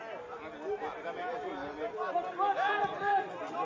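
Several voices talking over one another, with no single speaker clearly in front, getting louder around the third second.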